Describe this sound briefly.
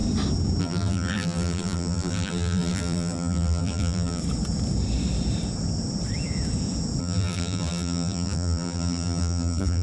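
Night insects, crickets, keep up a steady high-pitched chorus over a low rumbling background noise.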